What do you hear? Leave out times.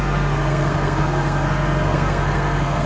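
New Holland 7740 tractor's diesel engine running steadily under load while pulling a four-furrow plough.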